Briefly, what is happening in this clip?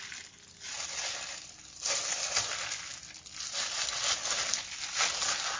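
Disposable plastic gloves crinkling and rustling while hands press and roll wet aged-kimchi leaves around rice, coming in bursts with short pauses.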